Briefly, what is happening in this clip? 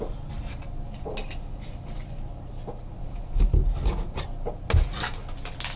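Trading cards and a foil card pack being handled on a table.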